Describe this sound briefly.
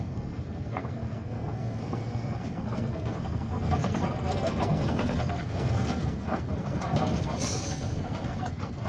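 Bus engine drone and road noise heard from inside a moving bus's cabin, with many small rattles and knocks.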